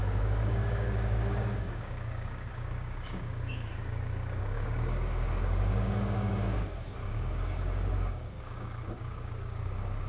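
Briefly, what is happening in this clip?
Bull backhoe loader's diesel engine running, with the revs rising in several surges as it works the loader's hydraulics to lower and set a concrete pipe, plus a few brief knocks.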